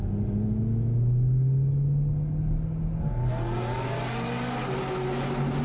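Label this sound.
car engine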